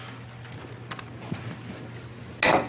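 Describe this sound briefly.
Handling noise close to the microphone: a string of knocks and bumps.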